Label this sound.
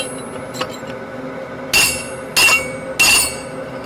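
hammer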